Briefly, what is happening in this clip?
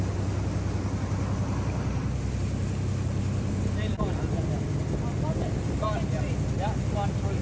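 Boat engine running steadily under way, a low drone heard from on board.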